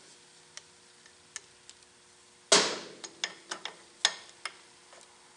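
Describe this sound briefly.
Small metal clicks and taps as the cast-iron thread chasing dial of a South Bend 9-inch lathe is handled and fitted onto the carriage.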